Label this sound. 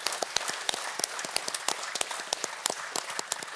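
applause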